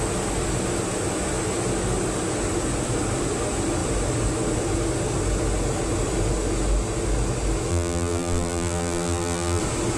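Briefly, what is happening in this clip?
Steady, loud noise inside an F/A-18 Hornet's cockpit in flight: the rush of its twin jet engines and airflow, with a thin high whine running over it.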